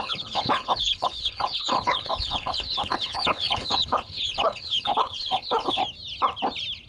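A flock of chickens feeding on scattered grain: hens clucking in short notes several times a second, while chicks peep high and fast without a break.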